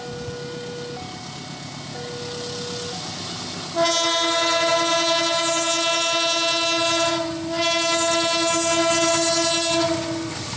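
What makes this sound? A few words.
train horn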